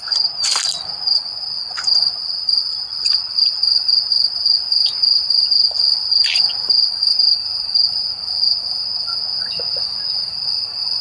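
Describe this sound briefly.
Cricket singing a steady, high-pitched pulsing trill.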